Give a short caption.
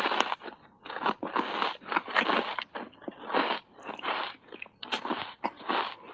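Block ice coated in matcha powder being bitten and chewed: a dense run of sharp, rapid crunches as the ice cracks between the teeth.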